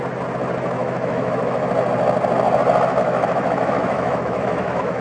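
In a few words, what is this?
airplane engine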